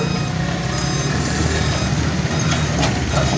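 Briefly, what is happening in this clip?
Heavy diesel engines of a wheeled excavator and a truck running with a steady low drone, with faint repeated short beeps and a few sharp knocks.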